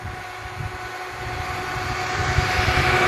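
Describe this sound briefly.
Lada Niva's four-cylinder engine running under load as the 4x4 ploughs through deep snow, growing steadily louder as it approaches, with the rush of snow being pushed aside by the front bumper.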